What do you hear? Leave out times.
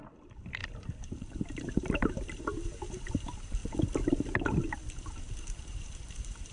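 Sea water sloshing and gurgling around an action camera that is underwater and at the surface in turn, with a steady low rumble and irregular knocks.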